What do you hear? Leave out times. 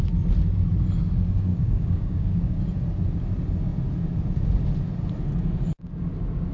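Road noise inside a moving car.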